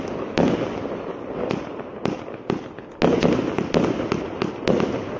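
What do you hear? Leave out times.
A 90-shot fireworks cake firing.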